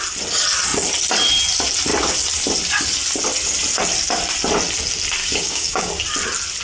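Curry leaves frying in hot oil in a nonstick wok, a steady sizzle, with a metal spatula scraping and tapping against the pan in a run of quick strokes through the middle. The audio drops out briefly near the end.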